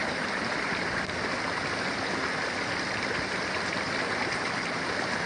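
Small shallow stream running steadily over a low step in its bed, an even rushing of water. One sharp click sounds about a second in.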